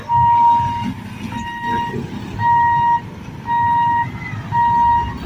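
Level-crossing warning hooter beeping at one steady pitch, five beeps about a second apart, as the electric boom barrier lifts. Underneath it, motorcycle engines idle and start to move off.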